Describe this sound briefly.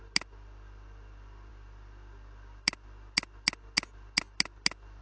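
Computer mouse button clicking.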